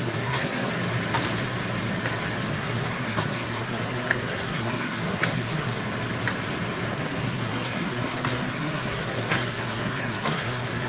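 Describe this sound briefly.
Chicken and onions frying in a nonstick wok, sizzling steadily, with a wooden spatula scraping and tapping the pan now and then. A steady low hum runs underneath.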